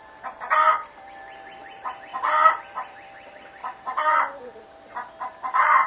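Chickens clucking and cackling: runs of short clucks building to a louder call, about four times, every second and a half or so.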